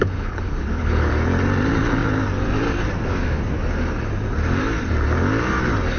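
Suzuki V-Strom 800DE's 776 cc parallel-twin engine revving up and easing off several times while the bike is ridden hard on a loose dirt trail, over a steady rush of wind and tyre noise. A single sharp click about half a second in.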